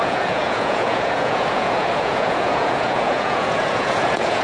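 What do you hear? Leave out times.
Ballpark crowd murmuring steadily.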